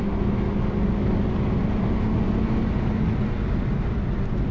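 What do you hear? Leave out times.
Honda Civic Type R FK8's 2.0-litre turbocharged four-cylinder engine at full throttle on a race track, heard from inside the cabin.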